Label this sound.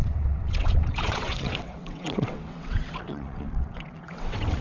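water splashing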